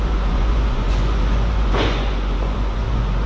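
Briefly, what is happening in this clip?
Steady low hum with a few light clicks scattered through it.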